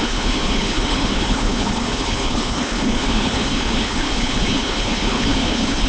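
A fan running: steady rushing air noise with a low hum underneath, unchanging throughout.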